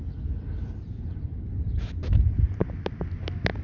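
Wind buffeting the microphone, a fluctuating low rumble, with a handful of short sharp clicks in the last two seconds.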